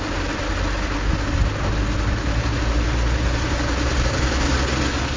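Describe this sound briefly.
Christ Cadis C17 rollover car wash in its brush polishing stage: the rotating wash brushes and machine run against the car with a steady, loud mechanical wash noise over a low hum.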